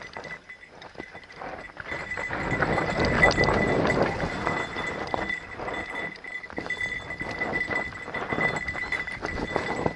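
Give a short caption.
Mountain bike rolling fast down a dirt singletrack, heard from a helmet camera: tyres crunching over dirt and loose stones, with the bike rattling and knocking over bumps.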